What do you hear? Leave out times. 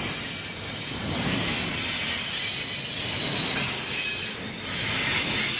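Norfolk Southern double-stack intermodal freight train's container well cars rolling past, steel wheels on rail with high-pitched wheel squeal coming and going over the rumble.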